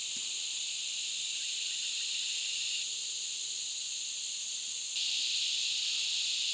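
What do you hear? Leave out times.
A steady, high-pitched chorus of insects from the surrounding bush, jumping in level at edits.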